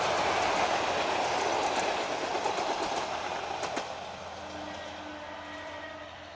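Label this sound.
train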